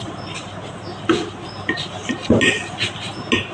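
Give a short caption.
Scattered light knocks and clinks of kitchen utensils against a wooden board as layered dough is rolled up by hand.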